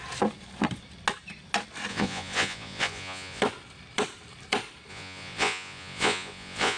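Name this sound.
bamboo chopping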